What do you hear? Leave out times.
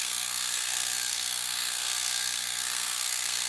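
Hilti brushless 1/2-inch cordless impact wrench hammering steadily as it drives an 8-inch TimberLOK screw into a wooden log.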